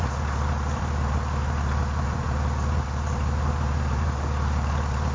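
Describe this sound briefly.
Alfa Romeo 147 GTA's 3.2-litre V6 idling steadily through a Wizard aftermarket exhaust, heard from behind at the tailpipes.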